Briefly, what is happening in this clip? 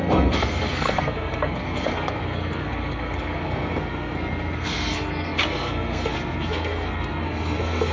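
Stick broom (walis tingting) scraping and knocking against pavement and litter in a few short strokes, over a steady low rumble of street traffic.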